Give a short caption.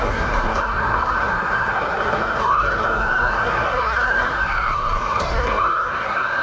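Several fire truck sirens sounding at once, overlapping wails rising and falling over one another.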